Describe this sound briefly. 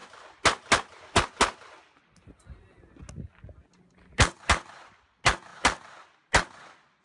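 Caracal C 9mm pistol firing in rapid pairs.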